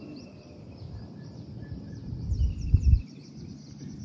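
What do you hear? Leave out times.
Birds chirping steadily in the background.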